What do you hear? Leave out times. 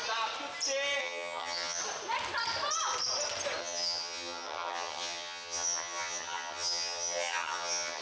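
Basketball game in a large gym: a basketball bouncing on the wooden court amid the voices of players and spectators, echoing through the hall.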